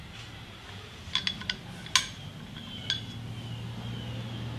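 A handful of light, irregular metallic clinks as the anti-seize stick is handled and worked against the metal hub and bearing bore of a Harley rear belt sprocket, the loudest just after two seconds. A low steady hum runs underneath.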